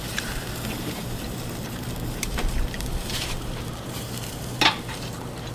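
Pork sizzling faintly on a tabletop grill pan, with a few light clicks of tongs and chopsticks, the sharpest near the end.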